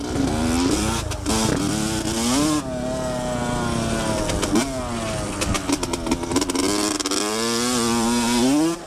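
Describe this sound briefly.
Dirt bike engine revving up and down as it is ridden, with the pitch rising and falling again and again.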